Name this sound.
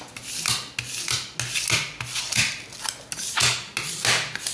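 squeegee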